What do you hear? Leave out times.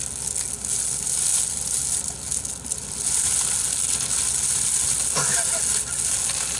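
Crispy fried chicken being torn apart by hand in plastic gloves: a steady crackle of breaking batter mixed with the rustle of the gloves.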